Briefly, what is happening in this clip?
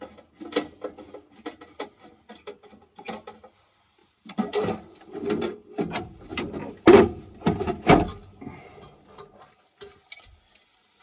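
Clicks, knocks and rattles of an old DA Abacus alarm control panel's cover being undone and taken off the wall-mounted box.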